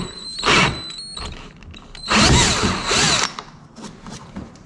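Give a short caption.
Cordless drill with a large twist bit enlarging pilot holes in a C7 Corvette's rear body panel to take rivnuts. It runs in a series of short bursts with pauses between.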